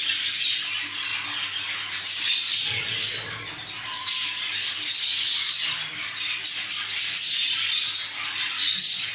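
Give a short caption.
Many budgerigars chattering at once: a dense, unbroken stream of short chirps and warbles, over a faint steady low hum.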